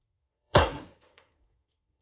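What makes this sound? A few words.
handgun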